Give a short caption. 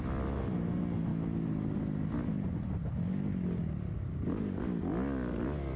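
Honda 250 four-stroke motocross bike's engine under hard riding, the revs rising and falling over and over as the throttle is worked.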